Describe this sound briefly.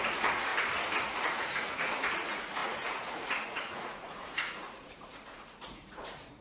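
Audience applauding.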